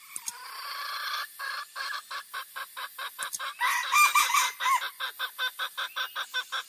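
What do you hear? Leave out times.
Junglefowl lure call.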